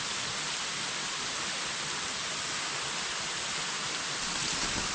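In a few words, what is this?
waterfall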